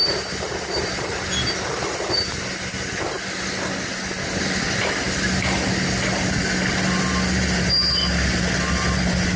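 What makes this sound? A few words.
heavy machinery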